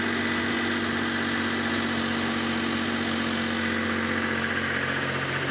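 Three-cylinder engine running steadily at a fast idle with no load, soon after a hard cold start at about minus six degrees.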